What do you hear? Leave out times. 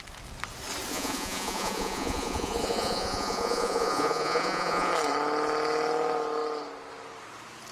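American muscle car engine accelerating hard, its pitch climbing.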